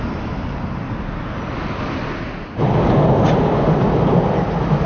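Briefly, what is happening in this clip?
Steady rumble of passing vehicles.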